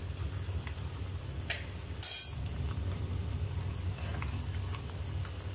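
Vermicelli-coated kilikoodu balls deep-frying in oil, a faint steady sizzle with small scattered crackles. One short, sharp clink about two seconds in stands out as the loudest sound.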